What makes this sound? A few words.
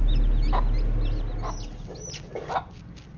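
chicken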